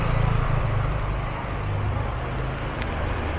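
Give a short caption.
Motorbike engine running over street traffic and road noise.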